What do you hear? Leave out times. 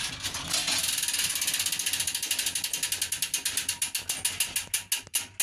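Old iron tower clock movement running, its striking train released: gear wheels and pawls clatter in a rapid stream of metallic clicks that speeds up.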